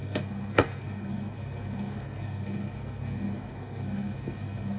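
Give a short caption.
Steady low machine hum with a regular throb. Over it come scattered light clicks and rustles of flower stems and blooms being handled and pushed into an arrangement.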